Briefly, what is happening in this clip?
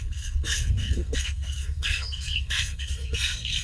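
A cow being milked by hand.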